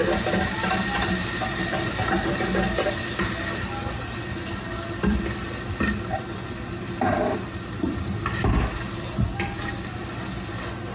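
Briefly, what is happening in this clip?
Onion, potatoes and tomato sauce frying in oil in a pot.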